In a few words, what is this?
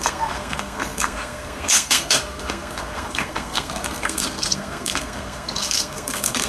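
eggshell cracking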